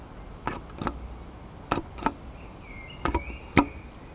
Sound effects > Objects / House appliances
250607 Albi - Street light crossing button
Subject : A button on street lights to activate the pedestrian crossing Date YMD : 2025 06 07. 05h43ish Location : Albi 81000 Taarn Occitanie France. Hardware : Tascam FR-AV2, Rode NT5 with WS8 windshield. Had a pouch with the recorder, cables up my sleeve and mic in hand. Weather : Grey sky. Little to no wind, comfy temperature. Processing : Trimmed in Audacity. Other edits like filter, denoise etc… In the sound’s metadata. Notes : An early morning sound exploration trip. I heard a traffic light button a few days earlier and wanted to record it in a calmer environment.
Mono, FR-AV2, Tascam, Outdoor, Occitanie, hand-held, Single-mic-mono, morning, 2025, Albi, click, Early, traffic-light, Wind-cover, France, Rode, City, WS8, 81000, Tarn, NT5, press, button, Early-morning, handheld